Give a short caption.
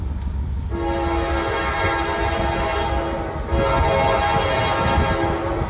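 CSX freight locomotives sounding their air horn in several long blasts for a road crossing.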